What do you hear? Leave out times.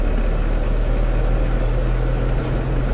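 Car running along a road, heard from inside the cabin as a steady engine hum with tyre noise.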